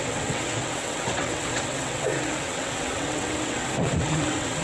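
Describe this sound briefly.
Steady background hum and hiss.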